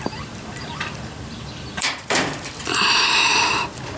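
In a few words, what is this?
wire cutters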